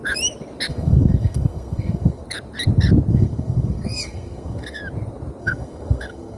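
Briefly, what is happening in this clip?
Rainbow lorikeets giving many short, shrill chirps and squawks, scattered irregularly throughout.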